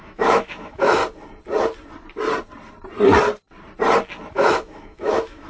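A bear growling in a rapid series of short, rough bursts, eight of them, each under half a second. The fifth, about three seconds in, is the loudest and deepest.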